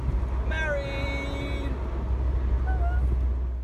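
Wind buffeting the microphone and road noise in an open-top Mini convertible at speed, a steady low rumble. About a second in a person's voice holds one long note, with a short voiced sound near the end, as the audio fades out.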